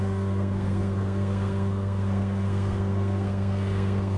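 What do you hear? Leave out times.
Outboard motor of a small aluminum jon boat running steadily under way.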